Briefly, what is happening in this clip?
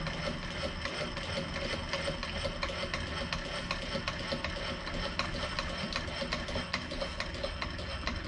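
Vertical milling machine running while a valve relief is cut into a piston crown, making a steady machine whine.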